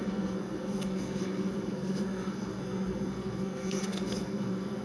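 Steady low machine hum in a small room, with a few faint light clicks from a white 3D-printed plastic part being turned in the hands.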